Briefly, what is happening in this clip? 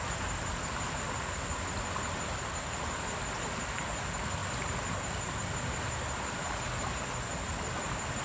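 River water flowing steadily over a rippled, shallow stretch, an even rush, with a steady high-pitched insect chorus above it.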